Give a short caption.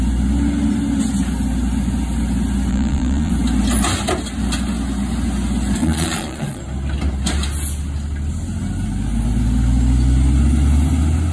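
Automated side-loader garbage truck at work: its diesel engine revs up and settles back in steps as the hydraulic arm lifts and empties carts. A handful of sharp clanks and bangs come from the cart and the arm.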